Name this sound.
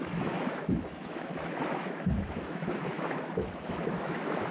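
wind and waves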